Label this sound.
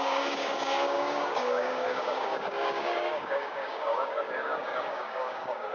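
race car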